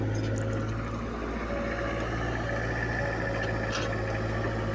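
Diesel engine of a tracked mini excavator running steadily while it digs, with one sharp knock about four seconds in.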